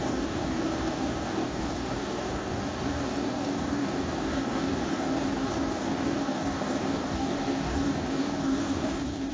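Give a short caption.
Mark VII touch-free automatic car wash running a high-pressure rinse: a steady pump-motor drone with the hiss of water jets spraying foam off a pickup.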